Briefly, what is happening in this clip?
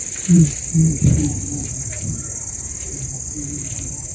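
Crickets chirring steadily in a high, unbroken band.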